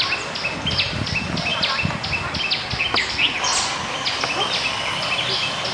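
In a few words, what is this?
animal call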